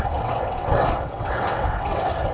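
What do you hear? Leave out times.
Bicycle being ridden.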